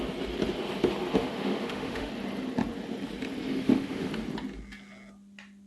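Model electric locomotive running in along the track, its motor whirring and wheels ticking over rail joints and points. The running noise dies away as it slows to a stop about four and a half seconds in, leaving a faint steady hum.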